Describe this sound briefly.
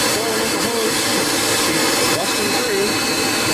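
Insulation blowing machine running steadily, its blower and hopper agitator beating down loose-fill fibreglass insulation and pushing it out through the hose with a constant whir and rush of air.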